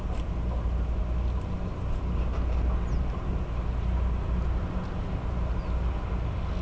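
A steady low rumble of outdoor background noise, with a few faint ticks and two or three faint, short, high chirps.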